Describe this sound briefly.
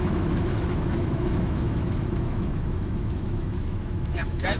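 Steady low drone inside a jet airliner's cabin on the ground just after landing, the engines at idle and the cabin air running, with a steady hum.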